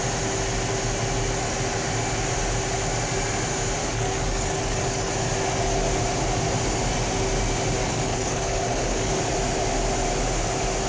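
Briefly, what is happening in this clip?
F/A-18 Hornet twin jet engines and rushing air heard from inside the cockpit: a loud steady roar with a thin steady whine.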